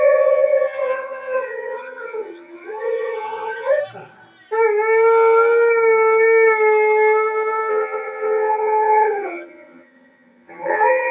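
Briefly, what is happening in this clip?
Borzoi (Russian wolfhound) howling along to a tenor aria: three long drawn-out howls.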